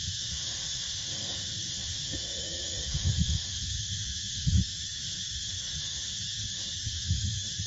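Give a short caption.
Steady, high-pitched chorus of insects buzzing in the heat, with a few soft low thumps.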